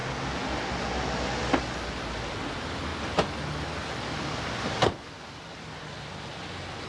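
Steady background rumble broken by three sharp knocks, the last a heavier thump, after which the background suddenly drops quieter.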